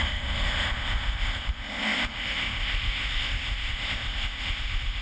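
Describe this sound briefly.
Turbocharged Toyota 3S-GTE inline-four in a RAV4 running at speed across wet ice and slush, its note rising and falling a few times under a steady hiss of tyres and spray. A heavy wind rumble on the outside microphone covers much of the engine.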